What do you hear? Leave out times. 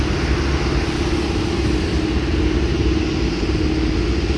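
A freight train's locomotive running while the train stands: a steady hum with a low rumble underneath.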